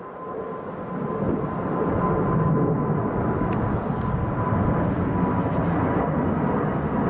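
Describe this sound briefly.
Swiss Airbus A220-300's Pratt & Whitney PW1500G geared turbofan engines at climb power as the airliner passes overhead after takeoff: a loud, steady jet noise with a thin whine that slowly falls in pitch.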